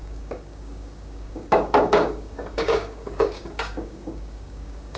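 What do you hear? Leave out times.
Small hammer tapping thin nails through a fox pelt's tail into a wooden tanning board, in several short runs of quick taps with pauses between.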